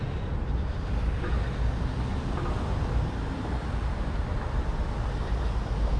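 Steady low outdoor rumble of traffic, with wind buffeting the microphone.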